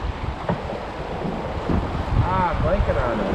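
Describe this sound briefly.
Steady rush of whitewater as a small, steep river runs fast over rocks around a drifting raft.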